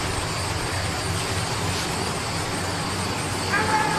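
Steady low rumble of distant road traffic. A faint high tone comes in near the end.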